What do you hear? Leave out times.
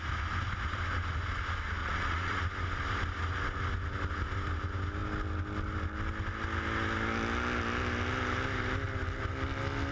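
750 cc flat-track racing motorcycle engine heard from on board, running hard around a dirt oval. The engine pitch rises and falls as the rider throttles through the corners and down the straights.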